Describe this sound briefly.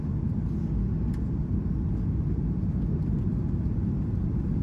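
Steady low rumble of a Boeing 757-200's engines and the airflow, heard inside the cabin from a window seat behind the wing on final approach to landing.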